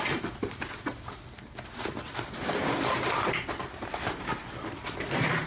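Rifle magazines being pushed into the nylon webbing loops of a soft rifle case: irregular rustling and scraping of fabric, with a sharp click at the start and another just before the end.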